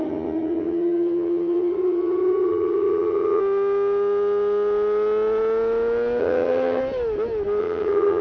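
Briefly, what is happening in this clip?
2019 Yamaha R6's 599 cc inline-four engine through an Akrapovic Evolution Racing exhaust, running at very high revs under way.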